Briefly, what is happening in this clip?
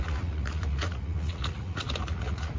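Irregular light clicks and plastic rattles of wiring being tucked by hand into a pickup's door sill trim channel, over a steady low hum.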